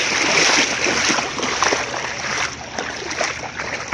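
Shallow water splashing and sloshing as feet wade through it. The sound is heaviest in the first two seconds, then thins out to small, scattered splashes.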